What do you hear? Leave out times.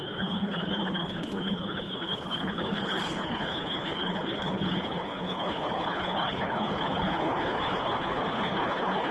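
A dense chorus of frogs calling: a steady mass of many overlapping high-pitched chirps.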